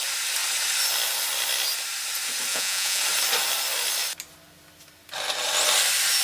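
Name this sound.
table saw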